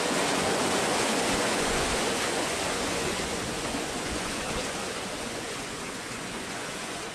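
Squall wind and a rough, breaking sea rushing around a sailboat's cockpit, with wind buffeting the microphone. The rush swells about half a second in, then slowly eases off.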